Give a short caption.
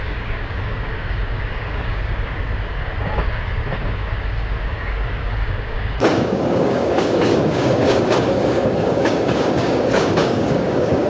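Parasuram Express passenger coaches running, heard from the open doorway.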